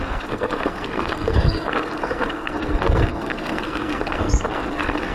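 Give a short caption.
Mountain bike rolling over gravel and a dirt track: a steady rush of tyre and riding noise with rattle, broken by scattered low thumps from bumps.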